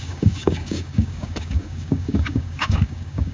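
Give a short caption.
Kittens scrabbling and bumping about inside a cardboard box: irregular scratches, taps and knocks on the cardboard over a steady low hum.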